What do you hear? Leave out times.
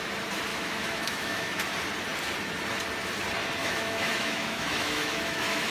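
Fully automatic horizontal hydraulic baler for waste paper and cartons running: a steady mechanical drone with hiss.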